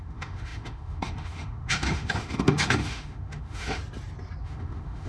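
Paper pages of a book being turned and riffled by hand: a series of rustles and flaps, with the loudest run of quick page flips about halfway through.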